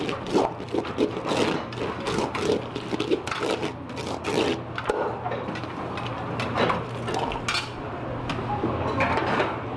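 Red plastic spatula scraping and knocking against a large aluminium pot, in quick repeated strokes, as seasoned rice for bibimbap is mixed by hand. Near the end the rice is scooped into a small stainless steel bowl.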